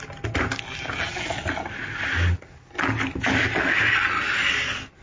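Large plastic toy motorcycle being handled and moved over a wooden tabletop and plastic track: plastic scraping, rolling and clicking in two stretches of about two seconds each.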